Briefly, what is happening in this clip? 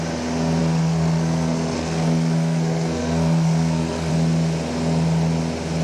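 Light airplane's piston engine and propeller droning inside the cabin in flight: a loud, steady drone with a slow, regular throb.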